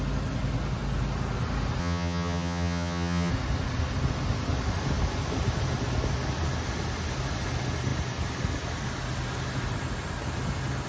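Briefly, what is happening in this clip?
1969 Chevrolet Camaro's 396 cubic-inch big-block V8 idling steadily after a cold start.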